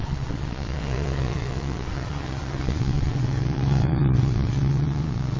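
Motorcycle engine running with road noise, growing louder to a peak about three and a half seconds in as a motorcycle passes close by, then easing.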